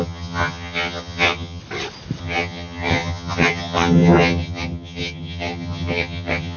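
Bernese mountain dog panting hard right at the microphone after fetching in the water, quick breaths at about two or three a second, with a louder low thump about halfway through.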